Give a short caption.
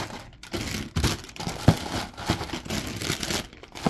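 Paper rustling and handling of a glossy instruction booklet.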